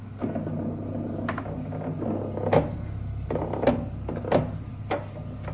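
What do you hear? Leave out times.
BougeRV CR45 12V portable compressor fridge running with a low steady hum.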